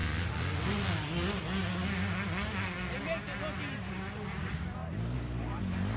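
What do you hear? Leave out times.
Dirt bike engines revving hard as riders work through a rough trail section, the pitch rising and falling again and again with throttle changes.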